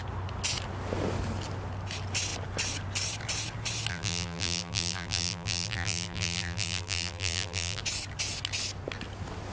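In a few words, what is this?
spray paint can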